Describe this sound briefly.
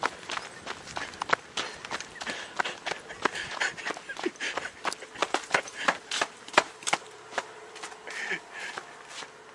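Footsteps of a person walking across a packed dirt yard, a long run of irregular steps.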